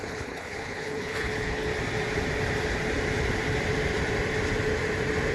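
Homemade heat-pump water heater running, its compressor and fan giving a steady hum with a steady drone. It grows slightly louder over the first couple of seconds.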